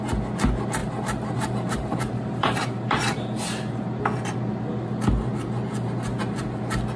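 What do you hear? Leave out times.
Kitchen knife chopping dill finely on a cutting board.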